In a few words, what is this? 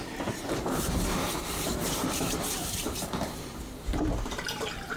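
pouring liquid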